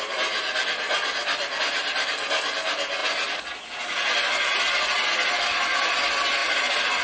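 Gauge 1 model of an LNER P2 steam locomotive running along its track, with a steady rasping noise that is louder from about halfway through.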